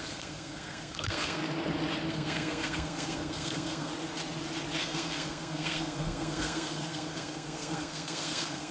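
Swarm of honeybees buzzing around their exposed comb, a steady low hum that swells after a sharp click about a second in: a colony disturbed by smoking and comb removal.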